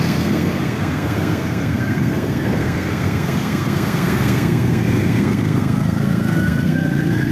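Emergency vehicle siren wailing, a slow rise and fall that comes round about every four to five seconds, over the steady running of cars and motorcycles in heavy street traffic.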